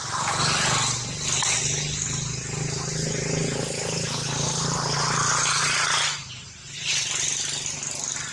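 A motor vehicle's engine running steadily under a broad hiss, dropping away sharply about six seconds in, with one sharp click about a second in.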